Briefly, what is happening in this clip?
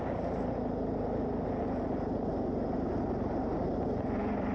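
Suzuki DR-Z400S single-cylinder four-stroke engine running steadily as the motorcycle is ridden.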